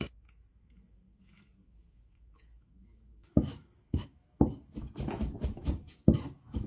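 Two sharp knocks of a cleaver at the start, then a cleaver chopping garlic on a thick wooden chopping block: a few single strokes about three seconds in, quickening into rapid chopping that cuts off abruptly near the end.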